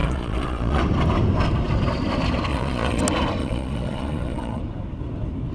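L-39 jet trainer's turbofan engine heard as it flies past: a steady rumble, with a high whine that falls in pitch about midway through. Wind buffets the microphone.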